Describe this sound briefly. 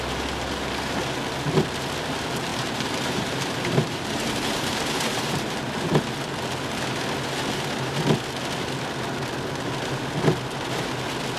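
Heavy rain falling on a car's roof and windshield, heard from inside the cabin.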